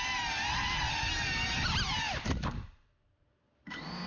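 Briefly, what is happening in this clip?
Small FPV quadcopter's brushless motors and propellers whining, the pitch wobbling with the throttle.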